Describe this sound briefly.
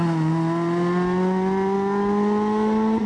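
Peugeot 206 rally car's engine revving hard, its pitch climbing through each gear and dropping on gear changes and lifts for corners. Several passes are cut one after another, so the sound breaks off and restarts a few times.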